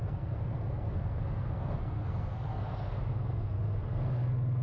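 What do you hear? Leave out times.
Semi-truck diesel engine heard from inside the cab while driving, a steady low drone.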